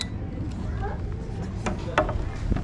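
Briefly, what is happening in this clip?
Spinning rod and reel being handled.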